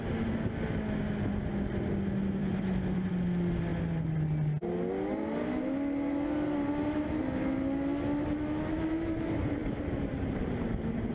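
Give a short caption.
Legend car's Yamaha motorcycle engine at racing speed, heard from on board.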